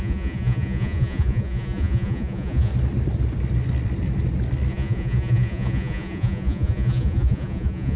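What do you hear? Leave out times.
Boat engine running steadily as a low drone while under way.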